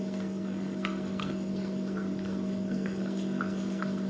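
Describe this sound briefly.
Shetland sheepdogs chewing and licking a whole raw piglet: faint, scattered wet clicks and smacks of teeth and tongue, over a steady low hum.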